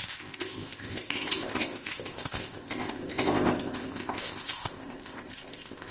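Cumin seeds crackling and spluttering in a little hot oil in a steel kadai as they are tempered, the crackle busiest a little past the middle. A metal spatula stirs them, with two sharper knocks against the pan.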